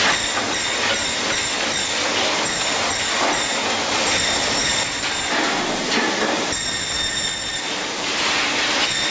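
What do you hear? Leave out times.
Braher table band saw running and cutting fish. High-pitched squealing tones from the blade come and go over a steady running noise, with a few louder swells.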